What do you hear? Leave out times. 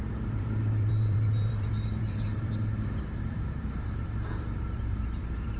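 A lawn mower's small engine running steadily, a constant low drone.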